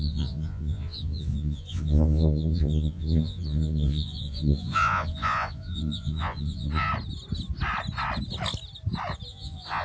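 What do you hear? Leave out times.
A flock of chicks peeping continuously in high, overlapping cheeps.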